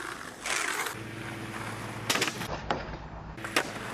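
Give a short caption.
Skateboard wheels rolling on asphalt, broken by repeated sharp clacks of the board popping, landing and slapping the ground as tricks are tried off a small kicker ramp.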